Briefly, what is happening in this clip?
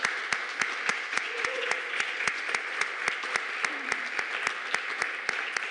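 Small audience applauding.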